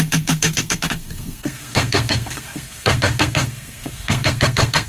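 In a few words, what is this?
chisel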